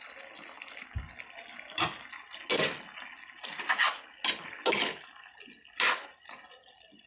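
About six short, wet plops and taps at irregular intervals as onion rings are dropped into a pot of saucy chicken stew.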